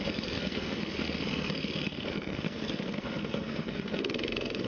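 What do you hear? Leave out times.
Go-kart engine heard from the driver's seat while lapping at speed.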